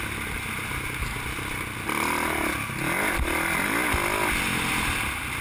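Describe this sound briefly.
Dirt bike engine revving up and dropping back over and over as it is ridden along a bumpy dirt trail. Scattered sharp knocks and rattles come from the bike over the bumps.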